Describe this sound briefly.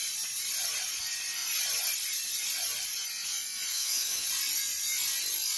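Bench grinder wheel grinding the edge of a steel hoe blade.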